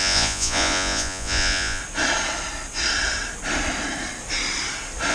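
A person breathing hard and fast, each breath a short rush of air close to the microphone, while crawling into a collapsed mine passage.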